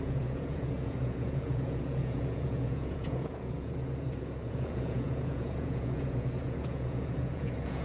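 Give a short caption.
Challenger tractor's diesel engine running steadily under load as it pulls a hay rake, heard from inside the cab.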